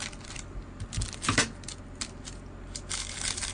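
Foil wrapper of a 2021 Bowman Mega Box baseball card pack crinkling in gloved hands, with a louder crackle about one and a half seconds in, then scissors cutting through the wrapper near the end.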